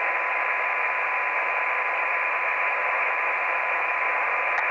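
Steady hiss from a Yaesu FT-817 receiver tuned to the HAMSAT VO-52 satellite downlink on 145.900 MHz, with no station transmitting. A faint steady tone runs through the hiss, and there are a couple of clicks near the end.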